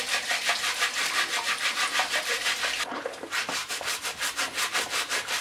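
Stiff-bristled root brush scrubbing a wild boar's hairy foot in soapy water, in quick back-and-forth rasping strokes about five or six a second, with a short pause about three seconds in.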